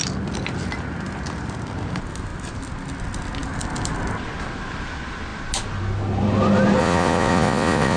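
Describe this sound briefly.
Paper kindling catching and crackling faintly in a coal forge fire, with a few sharp clicks.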